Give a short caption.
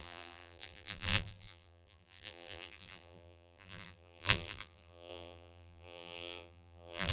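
Key ring jangling at the ignition of a 1978 Chevrolet C10 as the key is worked.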